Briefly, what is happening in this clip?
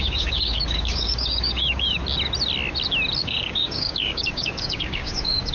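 Many small birds chirping in quick, falling notes over a steady high-pitched whine.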